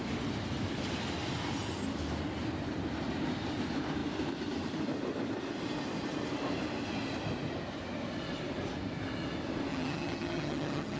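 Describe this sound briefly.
CSX double-stack container train's well cars rolling past at close range: a loud, steady rumble of wheels on rail.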